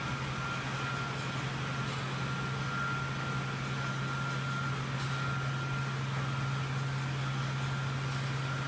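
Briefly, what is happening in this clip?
Sawdust rotary drum dryer line running: a steady mechanical hum from its drive motors, drum and belt conveyor, with a thin steady whine above it.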